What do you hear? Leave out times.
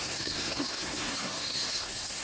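Angle grinder cutting through a motorcycle's exhaust pipe: a steady high-pitched whine over a harsh grinding hiss.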